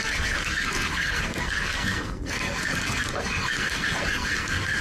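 Fishing reel being wound to bring in a hooked fish, giving a steady whirring that stops briefly about two seconds in and then resumes, over low wind and water rumble.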